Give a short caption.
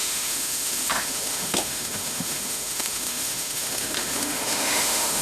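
Noodles frying on a flat steel griddle.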